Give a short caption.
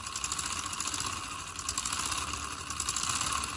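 Homemade V-twin steam engine running fast, its pistons, connecting rods and crank making a rapid, even mechanical clatter.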